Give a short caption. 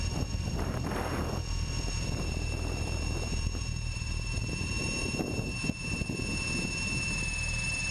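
A Titan X50 FPV model plane's motor and propeller run at a steady pitch in flight, heard from a camera on board.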